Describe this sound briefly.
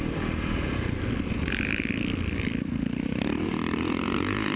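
KTM enduro motorcycle engine under way off-road, revving up and down repeatedly as the rider works the throttle, heard close from the bike itself with wind rushing over the microphone.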